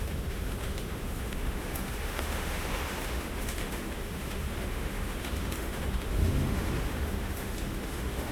Sestri Levante, Metropolitan City of Genoa, Italie - Rain and thunderstorm and sea at the Bay of Silence
Under an umbrella, in front of the sea. Binaural sound.
Sous un parapluie, en face de la mer. Son pris en binaural.